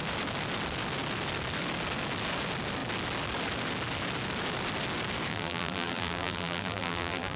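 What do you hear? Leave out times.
Cruiser motorcycle engine idling with a low pulsing beat.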